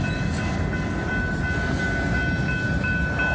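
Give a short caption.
Freight train of covered hopper cars rolling past over the rails with a steady rumble, while the grade crossing's warning bell rings steadily on top.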